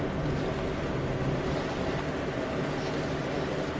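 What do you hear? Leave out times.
Ship's engine running, a steady low drone with several constant tones, under an even rushing noise and low rumble.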